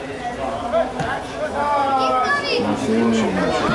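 Voices on a football pitch: children calling and shouting over adults talking, with several voices overlapping.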